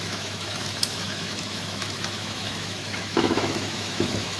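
Onions sizzling as they sauté in a frying pan, a steady frying hiss, with a brief louder clatter about three and a half seconds in.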